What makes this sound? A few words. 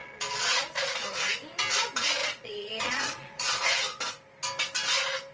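wok spatula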